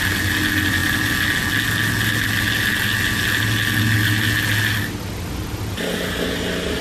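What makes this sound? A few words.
toy motor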